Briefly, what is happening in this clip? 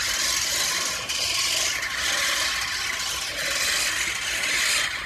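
Earthwise 18-inch reel mower cutting grass: the spinning reel blades make a steady whirring, rasping sound against the cutter bar as it is pushed along.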